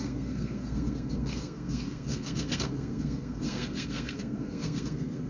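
Microfiber cloth rubbing over a folding knife's handle scale and liner in faint, quick strokes that come in short bursts about once a second.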